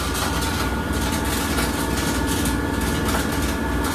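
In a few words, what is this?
washing machine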